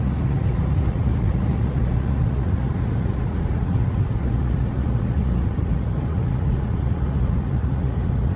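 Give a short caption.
Steady road and engine noise heard inside a car cruising at highway speed, mostly a low rumble.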